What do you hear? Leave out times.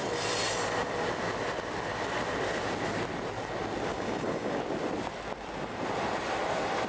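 A British Rail Class 60 diesel-electric locomotive.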